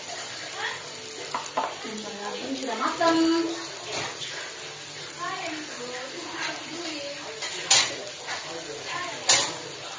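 Wingko babat cakes sizzling steadily in an oiled non-stick frying pan over medium heat, a wooden spatula scraping as a cake is turned at the start. Two sharp clicks sound near the end.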